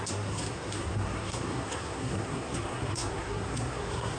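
Mouth and hand noises of people eating rice by hand: irregular light clicks and smacks several times a second, over a steady low hum.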